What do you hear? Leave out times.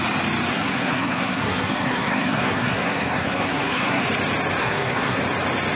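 A farm tractor's diesel engine running steadily at road speed, heard from the driver's seat with its road noise.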